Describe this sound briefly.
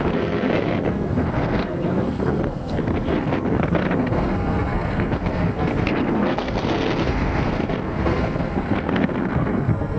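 Strong wind buffeting the microphone: a loud, steady rush of noise, heaviest in the low end.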